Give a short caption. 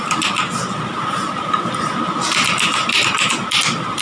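Typing on a computer keyboard.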